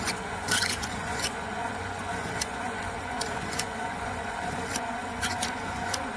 Sound effects > Other mechanisms, engines, machines
All sounds associated with a 35mm plastic microfilm scanner being loaded with microfilm, cranked, fast-forwarded and rewound. Actual research of vintage newspapers at a local library being performed for the recording.